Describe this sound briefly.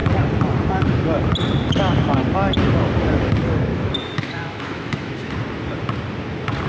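A basketball being dribbled on a hardwood gym floor, with a fast run of sharp bounces throughout. A few short, high sneaker squeaks come in between.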